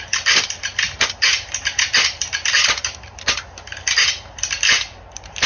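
CO2 blowback BB pistol being handled: a run of sharp metallic clicks from its mechanism, about two or three a second and irregularly spaced.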